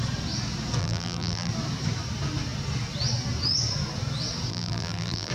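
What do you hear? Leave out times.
A bird chirping over and over.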